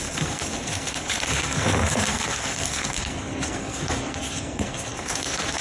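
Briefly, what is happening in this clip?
Hands squeezing and crushing pressed blocks of dyed gym chalk: a faint, irregular crunching and crumbling, full of small crisp crackles, with loose powder pattering down.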